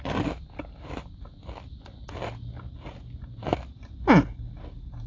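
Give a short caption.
Buc-ee's Beaver Nuggets, caramel-coated puffed corn, bitten and chewed close to the microphone: irregular crisp crunches throughout.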